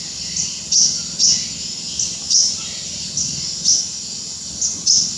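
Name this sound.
animal chirps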